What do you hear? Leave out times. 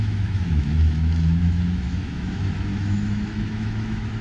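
Street traffic: running engines of vehicles going by, a low hum throughout.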